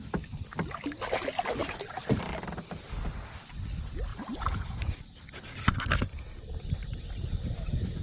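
Irregular clicks, knocks and rustles of a fishing rod and reel being worked from a plastic kayak while a hooked bass is fought, over a low rumble. A sharper cluster of knocks comes about five and a half seconds in.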